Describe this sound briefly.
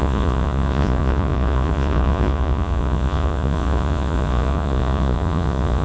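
Steady rush of wind on the microphone mixed with the tyre and road noise of a road bicycle descending at speed.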